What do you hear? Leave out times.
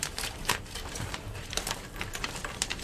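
Gym chalk blocks crushed and squeezed by hand, crumbling into powder with a soft crunch and many irregular sharp crackles.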